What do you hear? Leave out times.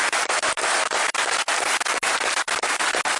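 A large audience applauding: many hands clapping in a dense, steady patter.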